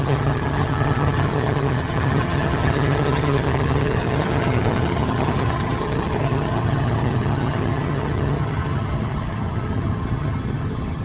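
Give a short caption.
Hino F21C naturally aspirated V8 diesel engine of a tracked paddy-tilling machine running steadily.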